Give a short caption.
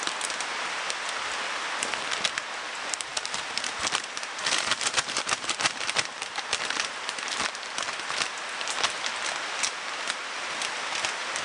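Steady rain.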